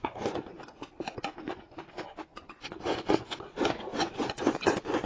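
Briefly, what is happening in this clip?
Close-miked eating sounds: noodles slurped and chewed, with chopsticks scraping and clicking against the plate in quick, irregular strokes.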